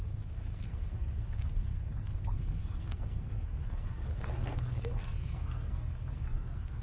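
Water lapping and trickling against a kayak hull under a steady low wind rumble, with a few faint knocks.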